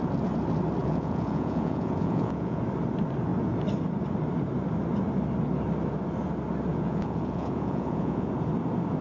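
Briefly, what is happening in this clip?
Steady cabin noise of an Airbus A340-313 airliner in flight: an even, deep rush of airflow and the drone of its four CFM56 engines, unchanging throughout.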